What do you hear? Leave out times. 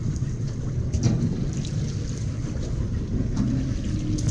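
Steady low rumble of wind on the microphone and sea water moving around a small boat.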